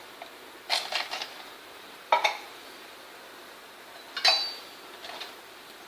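Steel spoon and spice tin clinking against stainless steel bowls: a few separate short clinks, one with a brief metallic ring.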